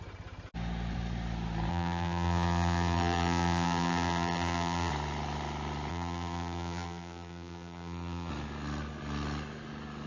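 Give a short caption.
John Deere tractors' diesel engines running hard under full load, hitched back to back and pulling against each other in a tug-of-war.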